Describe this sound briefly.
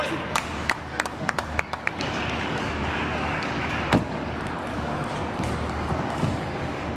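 Table tennis ball clicking sharply off bats and table in quick rallies, heard over a constant murmur of voices in a large hall.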